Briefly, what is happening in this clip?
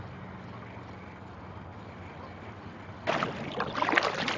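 Birds calling over open water.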